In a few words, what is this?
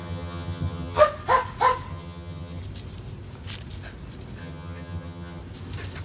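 dog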